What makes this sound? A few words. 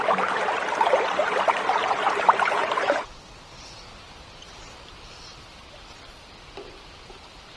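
river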